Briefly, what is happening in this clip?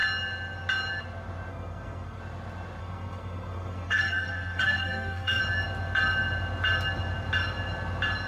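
SunRail commuter train: a diesel engine running steadily under a few steady high tones as the train approaches.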